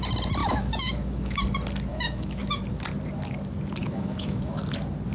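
White-faced capuchin monkey licking and biting a hard lollipop: faint wet smacking and mouth clicks, with a few short high squeaks in the first three seconds.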